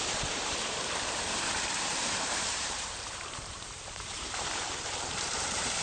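Small waves washing up a sandy beach and breaking against a log at the water's edge, the wash swelling twice, with wind rumbling on the microphone.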